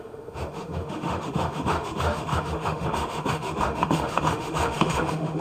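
Small hand hacksaw sawing through a cured white SLA resin print clamped in a vise: a steady run of short, quick rasping back-and-forth strokes starting about half a second in. The blade grinds the hard resin into dust rather than melting it or cracking it.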